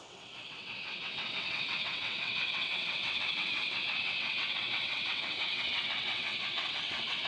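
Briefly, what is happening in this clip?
Model train running on a layout.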